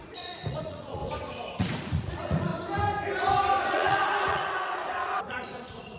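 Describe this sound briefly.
Volleyball being struck during a rally on a hardwood gym court.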